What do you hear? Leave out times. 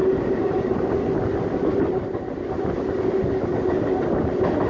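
Series 900 electric multiple unit of the Belo Horizonte metro running along the line, with a steady rumble of wheels on rail and recurring rail clicks.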